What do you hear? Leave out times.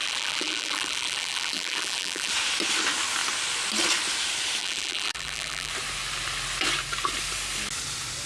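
Field-rat stir-fry sizzling in a hot wok as holy basil is stirred in.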